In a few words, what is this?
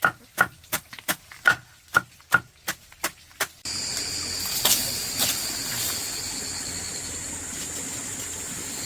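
insects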